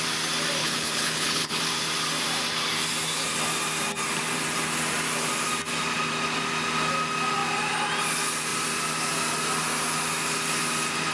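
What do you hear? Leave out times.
CNC router machining a wooden panel: the machine runs with a steady hum, while the spindle's higher whine glides and shifts in pitch over the hiss of the bit cutting wood.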